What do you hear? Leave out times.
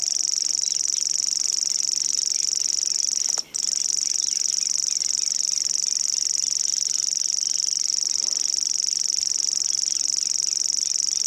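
Savi's warbler reeling: a long, steady, high buzzing trill that carries on without a break in rhythm.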